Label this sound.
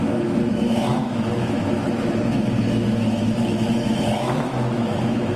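car engine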